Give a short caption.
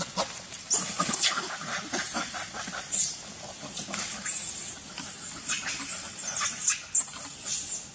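Macaque monkeys screaming during a scuffle.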